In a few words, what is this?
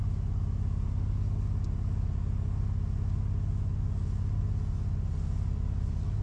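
engine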